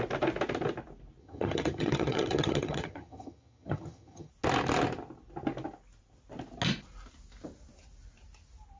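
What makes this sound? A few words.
fluff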